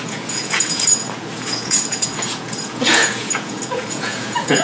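Two puppies play-wrestling, giving short whimpers and yips, with one sharper pitched yip near the end.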